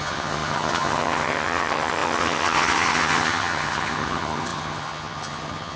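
A car driving past on the street, growing louder to a peak about one and a half to two and a half seconds in and then fading away.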